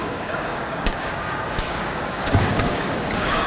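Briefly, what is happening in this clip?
Badminton rally.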